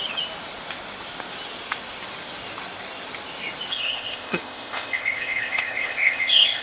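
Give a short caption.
Birds chirping and calling now and then over a steady high insect drone.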